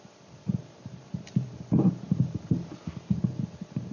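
Microphone handling noise: irregular dull low thumps and rubs, a few a second, as a handheld microphone is passed over and gripped.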